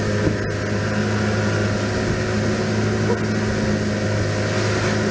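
Mercury outboard motor running flat out, a steady drone under the rush of churning wake water and wind.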